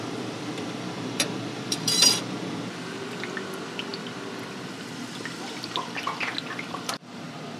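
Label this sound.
food on tray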